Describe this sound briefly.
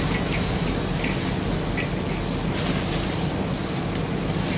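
A wok of fish stew in sweet soy sauce simmering and sizzling over a charcoal fire: a steady hiss with scattered crackles.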